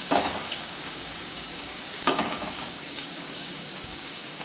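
Rice bran oil sizzling steadily in a kadhai as food pieces deep-fry, with a couple of light clicks from metal tongs lifting pieces out of the pan.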